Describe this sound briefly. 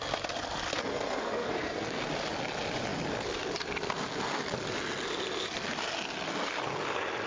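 Skateboard wheels rolling on pavement and ramps, with the sharp clacks of the board being popped and landed.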